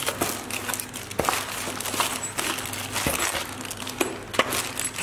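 Clear plastic bags of furniture hardware crinkling and a cardboard box rustling as hands rummage through the parts, with small clicks and knocks throughout.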